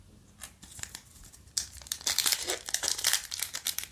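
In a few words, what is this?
foil wrapper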